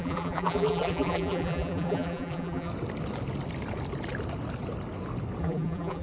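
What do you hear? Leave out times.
Small waves lapping and trickling against a stony lakeshore, a steady watery wash.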